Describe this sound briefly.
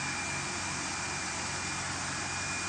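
Luzhong 1004A tractor's diesel engine running steadily at a constant speed while the tractor sits on a roller test bench, with a thin steady whine above the engine note.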